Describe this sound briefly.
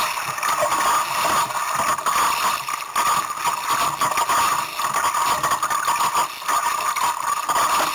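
Strong storm wind buffeting the microphone: a loud, steady rushing noise that flutters in strength.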